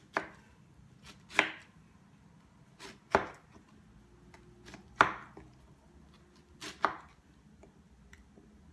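Kitchen knife slicing through peeled pineapple and striking a wooden cutting board: about five separate sharp cuts, a second and a half to two seconds apart.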